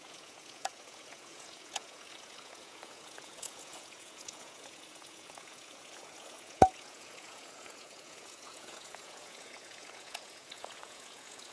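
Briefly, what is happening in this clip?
Steady hiss of rain and flowing stream water.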